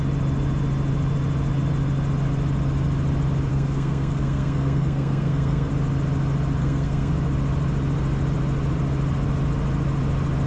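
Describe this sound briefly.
Helicopter in flight: a loud, steady drone of engine and rotor, with an unchanging low hum.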